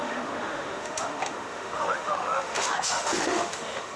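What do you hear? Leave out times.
Distant, indistinct voices of football players calling to one another.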